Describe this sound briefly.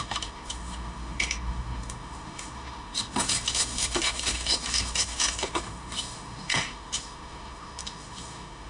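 Small screws being driven back into a graphics card's backplate and bracket with a precision screwdriver: scattered sharp clicks and taps of metal and plastic as the card is handled.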